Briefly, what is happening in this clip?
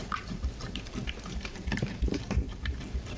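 Hands kneading and squishing red glitter slime.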